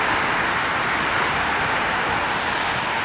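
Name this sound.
jet engine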